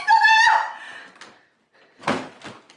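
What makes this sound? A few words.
voice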